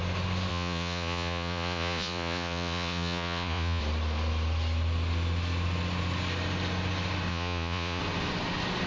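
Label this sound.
truck engine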